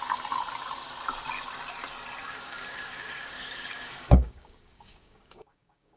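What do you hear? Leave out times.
Water running from a kitchen tap into a glass jar of acorn flour.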